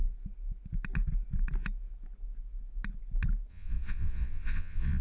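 Mountain bike rattling down a rough dirt trail: irregular sharp clacks and knocks from the bike over the bumps, over a steady rumble of wind on the microphone.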